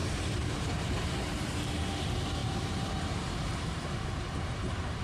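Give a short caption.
Trenitalia ALe 501/502 Minuetto electric multiple unit rolling along the station tracks. Its low steady rumble of wheels and running gear slowly fades as it moves away.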